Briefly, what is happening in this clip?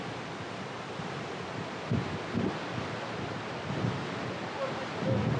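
Fast white-water mountain river rushing over rocks in a steady roar.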